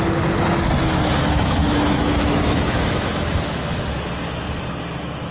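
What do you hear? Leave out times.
Nissan Navara 2.5 dCi pickup's four-cylinder turbodiesel engine running in several cut-together takes, its pitch climbing as it pulls away and accelerates.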